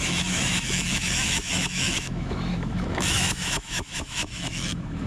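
Jet ski engine idling steadily. Over it runs a hissing wash of wind and water that comes and goes.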